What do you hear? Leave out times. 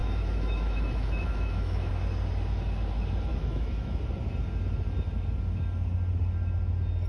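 VIA Rail F40PH-2D diesel-electric locomotive pulling a passenger train away from a station.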